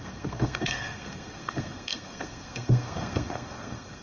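A few faint, scattered light clicks and ticks of small plastic model parts and tiny screws being picked up and handled on a table.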